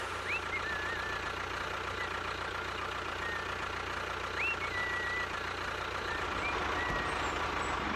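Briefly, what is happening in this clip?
Steady, unchanging engine-like running of a small vehicle motor, with a few short chirps over it.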